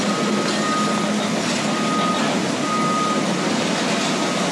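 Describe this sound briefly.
Diesel bulldozers and loaders running as they spread sand on the beach, a steady engine hum.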